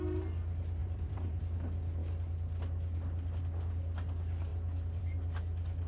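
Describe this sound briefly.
Diesel locomotive horn, the GMD-1's, blowing a long, a long, a short and a long blast: the grade-crossing signal. Under it run the steady low rumble of the moving train and scattered clicks from the rails.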